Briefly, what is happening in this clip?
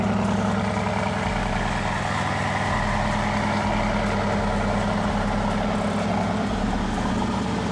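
Mercedes-AMG GT's 4.0-litre twin-turbo V8 idling steadily.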